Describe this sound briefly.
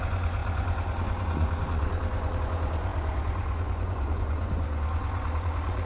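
A large engine idling steadily, a low, even throb that does not change pitch.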